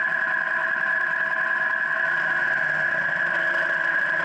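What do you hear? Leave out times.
BMW R1200GS LC's liquid-cooled 1,170 cc boxer twin running at a steady, unchanging engine speed under light load while the new bike is being run in, heard close up at the engine guard.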